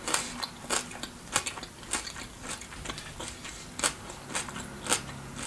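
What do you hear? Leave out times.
Close-miked chewing of crunchy raw salad, iceberg lettuce and red cabbage, with many sharp, irregular crunches.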